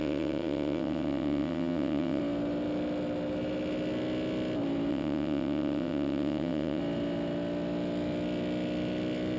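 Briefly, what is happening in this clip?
Ducati V-twin motorcycle engine at track pace, heard from onboard. It holds high revs with a couple of steps in pitch at gear changes.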